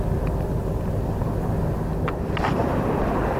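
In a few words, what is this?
wind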